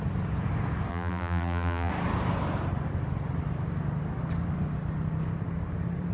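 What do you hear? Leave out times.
Street traffic at night, with a steady low engine hum.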